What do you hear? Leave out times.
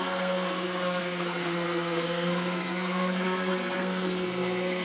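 DeWalt orbital sander running steadily with a 60-grit disc, sanding a metal band saw table top: an even motor hum with a few steady tones over the grinding of the abrasive.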